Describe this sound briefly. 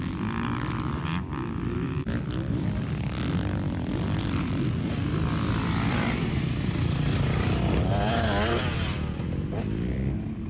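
Several motocross dirt bikes running around a track, their engines revving up and down as riders accelerate out of turns and over jumps.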